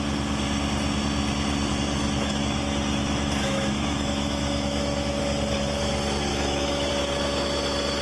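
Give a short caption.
John Deere 1023E compact tractor's three-cylinder diesel engine running steadily as the tractor drives.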